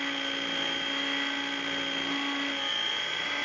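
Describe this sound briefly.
Trex 800 Trekker RC aircraft's motor and propeller in flight, picked up by the camera on the airframe: a steady high whine over a lower hum.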